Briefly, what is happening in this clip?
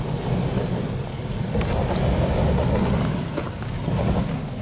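Mitsubishi Challenger's engine working hard as the 4x4 climbs a steep rocky hill, its tyres scrabbling and spinning on rock and loose dirt, with a few sharp knocks from stones.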